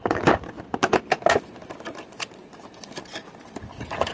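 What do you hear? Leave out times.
Plastic toy packaging handled and opened by hand.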